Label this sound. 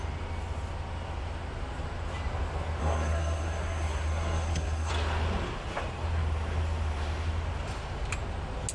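ratchet wrench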